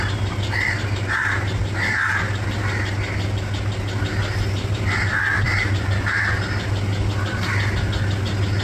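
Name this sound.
crow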